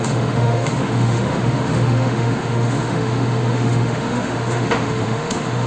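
Fingers squishing and mixing wet rice with curry on a steel plate, with a few light clicks against the metal, the clearest about five seconds in, over a steady low hum.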